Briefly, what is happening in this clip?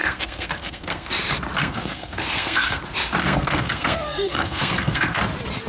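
Dogs at a wire-mesh fence.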